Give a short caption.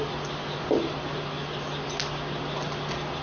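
Dry-erase marker writing on a whiteboard: a few faint, scattered squeaks and taps over a steady low hum.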